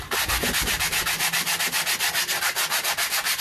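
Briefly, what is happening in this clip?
A few knocks of metal being handled.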